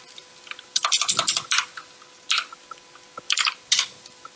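Computer keyboard being typed in short bursts: a quick run of keystrokes about half a second in, then a few single and paired key clicks, the last near four seconds.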